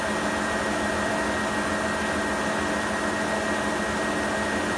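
Profilo CMS140DTR front-loading washing machine spinning at speed in its 1200 rpm spin cycle: a steady hum with a constant motor whine. A brief sharp noise sounds just before the end.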